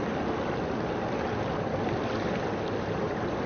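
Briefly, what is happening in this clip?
Steady rain falling, an even patter with many small drop ticks.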